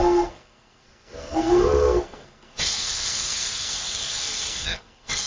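Steam whistle of Virginia & Truckee locomotive #29 sounded twice, a short toot then a longer blast, followed by a loud, steady hiss of escaping steam that cuts out for a moment near the end and then resumes.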